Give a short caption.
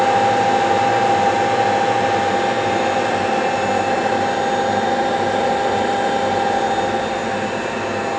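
Cooling fans of powered Siemens Simodrive 611 drive modules running.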